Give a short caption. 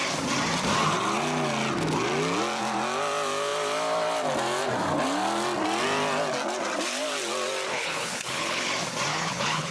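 A rock bouncer's LS V8 revving hard again and again as it claws up a dirt hill climb.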